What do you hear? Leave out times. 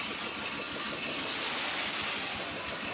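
An engine running steadily with a fast, even chug.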